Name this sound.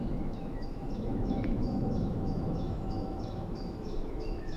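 bird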